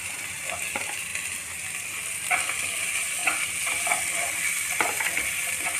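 Chopped onions sizzling in hot oil in a pot, stirred with a wooden spatula that scrapes against the pan now and then.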